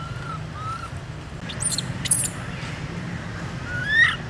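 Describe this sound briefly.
Newborn long-tailed macaque crying in distress while an adult holds it by the tail.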